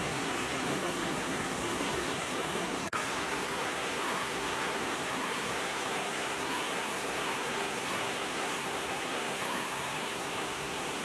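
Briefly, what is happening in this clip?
Multnomah Creek rushing over rocks and a small cascade: a steady, loud wash of white water.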